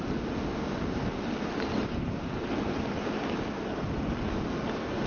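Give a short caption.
Steady aircraft engine noise: a constant low rumble with a faint steady high whine.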